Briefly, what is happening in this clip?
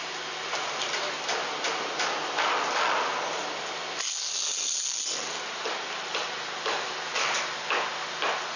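Stud welding gun firing shear studs through steel floor decking.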